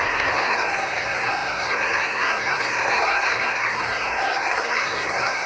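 Steady jet roar from an Embraer E2 airliner's Pratt & Whitney geared turbofans at high power as it rolls down the runway.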